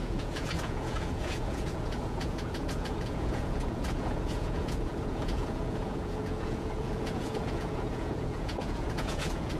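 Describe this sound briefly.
Inside a Ford Bronco crawling over rough farm ground through high grass: a steady low engine and road rumble with scattered light ticks and knocks.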